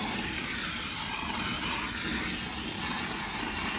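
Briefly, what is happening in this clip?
Chief Steamer 125 steam cleaner jetting steam from its hand wand into a car's wheel well, blowing out loose grit and dirt.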